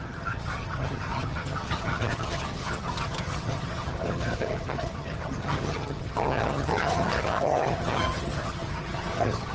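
A group of playing dogs vocalising, with barks and yips, plus a louder cluster of calls a little over halfway through.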